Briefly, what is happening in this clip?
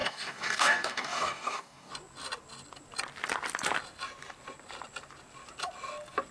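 Irregular light clicks, clinks and rattles of things being handled, with one sharp knock.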